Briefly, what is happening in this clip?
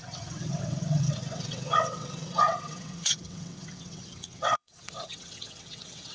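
Metal ladle stirring a pork curry in an iron wok, with the gravy sloshing and about seven sharp clinks and scrapes of the ladle against the pan.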